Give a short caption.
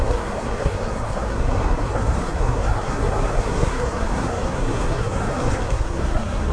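Motorcycle riding in road traffic, its engine and road noise running steadily.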